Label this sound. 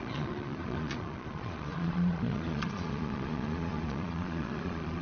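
vehicle engine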